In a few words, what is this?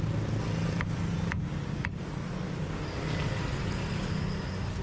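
traffic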